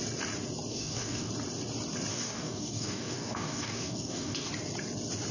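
Raw chicken breast being squeezed and mixed by a plastic-gloved hand in a glass bowl of wet marinade: continuous squelching and glove rustling, with a few light clicks.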